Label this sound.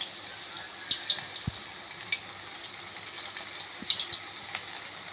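frying oil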